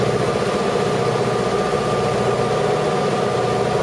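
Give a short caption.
EMD GP38 diesel-electric locomotives, two-stroke V16 engines, working hard as they drag a freight train slowly up a steep grade. A steady, heavy engine drone with a low pulsing beat and sustained tones on top.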